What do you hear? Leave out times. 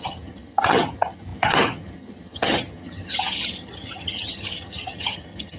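Plastic-bag parcel wrapping crinkling and crackling as it is picked at and pulled open by hand, in irregular sharp crackles with softer rustling between them, over a faint steady low hum.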